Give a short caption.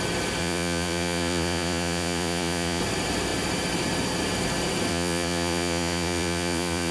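Myford MG12 hydraulic cylindrical grinder running: a steady hum and hiss with several steady whining tones from its motors and hydraulic pump, unchanging throughout.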